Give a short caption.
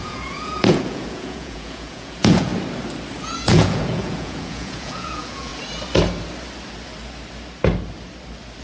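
Aerial firework shells bursting.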